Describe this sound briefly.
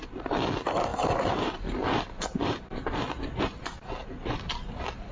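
Close-miked chewing and crunching of refrozen ice coated in dry buckwheat powder: a dense run of crackling crunches.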